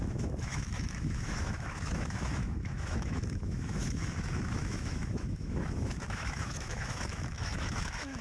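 Wind buffeting the microphone during a fast ski descent, with the continuous hiss and scrape of skis sliding over snow.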